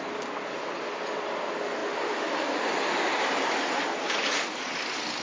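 Street traffic noise: a steady rush of passing vehicles that swells as one goes by in the middle and drops away just before four and a half seconds in.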